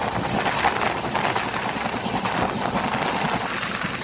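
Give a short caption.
Steady rushing noise of a passenger train running along the line, heard from on board.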